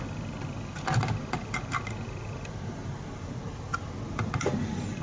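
Scattered light clicks and taps of plastic model-kit parts being handled and pressed into place, with the loudest click about half a second in and a few more later.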